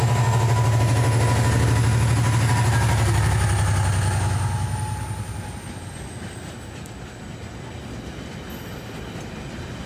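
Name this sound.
diesel locomotive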